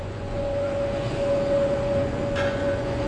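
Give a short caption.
Jet airliner engines running steadily at low power.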